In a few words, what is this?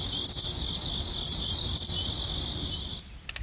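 rooster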